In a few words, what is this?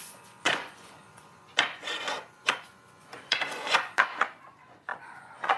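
wooden boards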